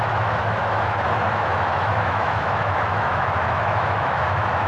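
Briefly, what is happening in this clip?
Twin-engine widebody jetliner on final approach, its engine noise growing louder as it comes closer.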